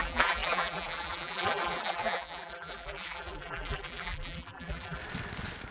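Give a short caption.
Packaging rustling and crinkling as it is handled and dug through, with scattered small knocks.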